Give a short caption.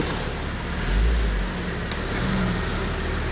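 Jeep Cherokee XJ's engine running at low revs as the 4x4 crawls up a rutted dirt gully, steady throughout.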